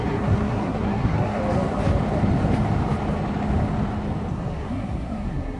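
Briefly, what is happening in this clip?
Steady low hum of idling fire-truck diesel engines.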